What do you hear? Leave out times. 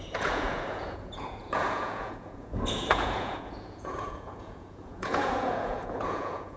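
Badminton rally.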